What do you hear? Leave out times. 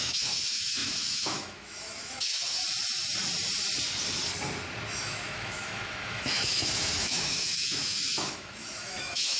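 Fry-basket paper liner forming machine running.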